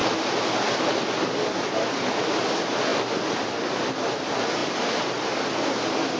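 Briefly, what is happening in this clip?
Steady rushing of a moving boat's wake churning along the hull, mixed with wind buffeting the microphone on the open deck.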